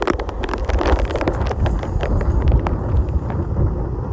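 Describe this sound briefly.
Wind buffeting the microphone in a steady low rumble, with many scattered crackles and rustles.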